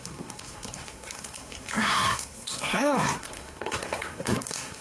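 Plastic shrink-wrap on an instant-noodle cup crinkling and crackling as it is picked at and pulled off, with a rustling burst about two seconds in. A short vocal grunt about three seconds in is the loudest sound.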